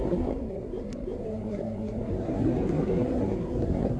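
Wind buffeting an action camera's microphone high on an exposed chimney top: a dense, steady low rumble.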